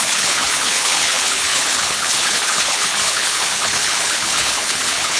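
Water running down a wide water slide and pouring off its edge into the pool below, a steady rushing splash.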